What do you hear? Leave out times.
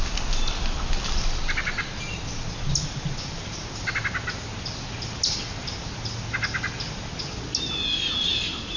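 Songbirds calling in woodland.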